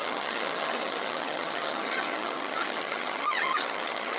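Ocean surf washing up the beach, a steady rushing hiss, with a few short high-pitched calls about two seconds in and again about three and a half seconds in.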